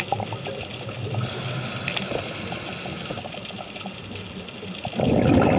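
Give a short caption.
Scuba diver breathing through a regulator, recorded underwater.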